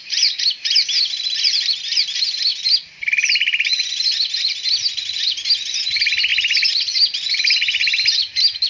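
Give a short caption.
Dense, unbroken high-pitched chirping and twittering of small birds.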